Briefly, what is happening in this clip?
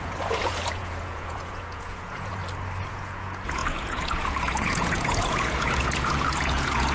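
Water trickling and splashing unevenly, from the small outdoor wading basin of a foot-bath facility and the water running into it.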